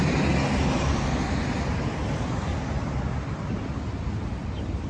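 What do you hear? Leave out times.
Outdoor road traffic noise mixed with wind rumble on the microphone.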